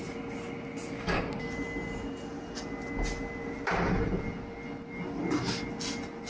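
Two sudden knocks, the second, about four seconds in, much the louder, with a faint steady high tone running between them.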